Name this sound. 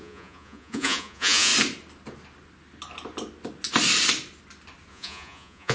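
cordless drill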